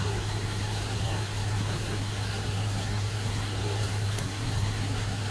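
Steady low hum with an even background hiss, and two faint clicks about three and a half seconds in.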